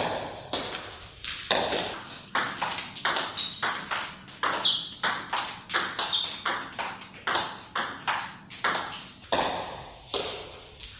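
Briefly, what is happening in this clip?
Table tennis rally.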